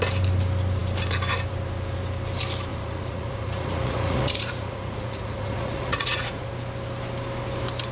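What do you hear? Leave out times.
A spoon clinking and scraping on a ceramic plate as chicken breasts are pressed into and covered with a breadcrumb coating. Scattered short clicks and scrapes.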